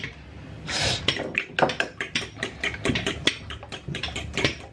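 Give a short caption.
A fork beating eggs in a glazed ceramic bowl.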